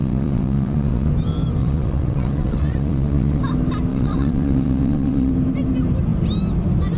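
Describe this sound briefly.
In-cabin sound of a 1988 Peugeot 405 Mi16's 16-valve four-cylinder engine running steadily at motorway speed, with tyre and road noise underneath.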